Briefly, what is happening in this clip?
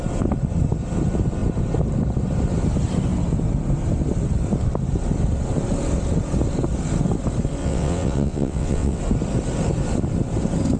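Motorcycle riding along at a steady cruising speed: a steady engine drone under heavy wind rumble on the microphone.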